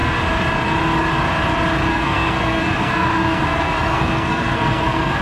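Ship's engine-room generators running: a loud, steady machinery drone, a dense low rumble with a steady whine of several high tones over it.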